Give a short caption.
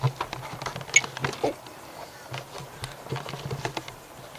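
Irregular light clicks, taps and crinkles of plastic being handled: a funnel with a clear plastic tube being fitted and fastened with a plastic wrap and ties.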